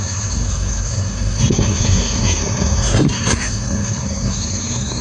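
Steady high-pitched drone of insects. A few brief sharp noises break in around the middle of the clip.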